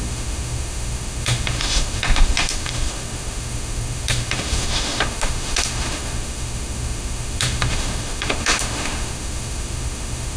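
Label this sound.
torque wrench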